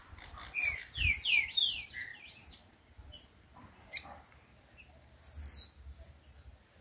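Caged chiviro verde songbird singing: a quick run of short, high, downward-slurred notes about half a second in, then a single loud high downslurred note near the end.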